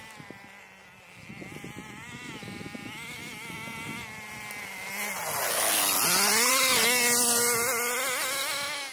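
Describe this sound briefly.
Small two-stroke nitro glow engine of a 1/10 RC buggy buzzing and revving up and down as the buggy drives around.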